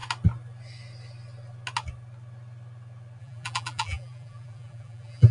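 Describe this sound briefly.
Computer mouse clicking while browsing folders, in single sharp clicks and quick runs of two to four, over a steady low hum.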